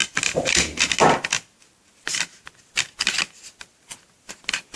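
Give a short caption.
Plastic clicks and clatter of a Blu-ray case and disc being handled, in clusters of quick sharp clicks.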